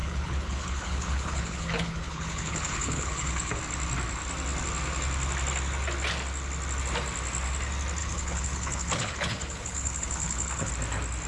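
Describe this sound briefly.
Heavy diesel engines of a Hitachi excavator and a dump truck running steadily at close range, with occasional sharp knocks scattered through.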